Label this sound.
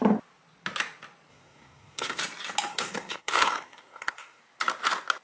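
water tap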